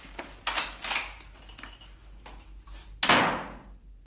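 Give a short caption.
Rustling and clattering of objects being handled in the dark.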